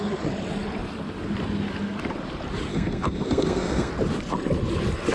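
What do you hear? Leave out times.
Hobie Mirage pedal kayak under way: water sloshing along the plastic hull and wind on the microphone, with several sharp clicks and knocks from the pedal drive and fittings.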